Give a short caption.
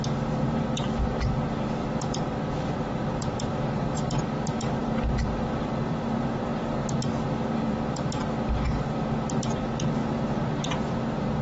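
Computer mouse button clicks and keyboard key presses, faint and irregular, many in quick pairs, with a few soft low thumps over a steady low hum.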